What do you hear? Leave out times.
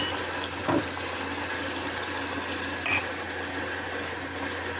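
Dishes being washed by hand at a sink: a steady rush of running water, with irregular clinks and clatters of dishes, glass and cutlery being handled about a dozen times.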